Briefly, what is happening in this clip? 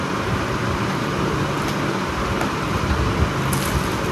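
Steady low rumbling background noise, with a few soft clicks and crackles as a fried luchi is torn by hand and eaten.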